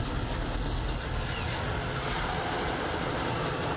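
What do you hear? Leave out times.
Loud, continuous vehicle noise with a heavy low rumble, from a car and a helicopter running.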